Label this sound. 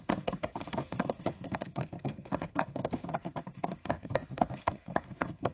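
tapping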